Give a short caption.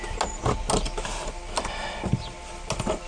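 Irregular clicks and knocks from hands and tools working on a car door as the mounting screws of a newly fitted speaker are being tightened. There are about a dozen separate taps.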